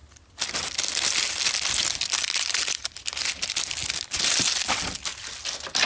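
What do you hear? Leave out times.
Crumpled kraft packing paper and plastic wrapping crinkling and rustling in irregular bursts as parts are lifted out of a cardboard box by hand, with short quiet pauses between handlings.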